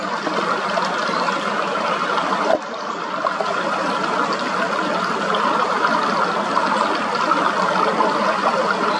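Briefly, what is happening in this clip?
Cicadas buzzing steadily and high-pitched.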